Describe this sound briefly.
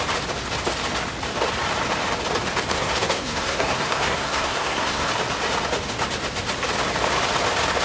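Boar-bristle shaving brush (Omega 10080) swirled over a soap-covered face to build lather.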